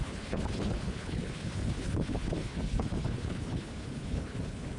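Tropical-storm wind buffeting the microphone in loud, uneven gusts, over the steady wash of heavy surf breaking on the beach.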